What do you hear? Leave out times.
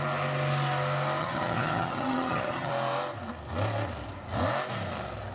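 Mega truck's engine running hard at steady high revs as it drives through a mud pit.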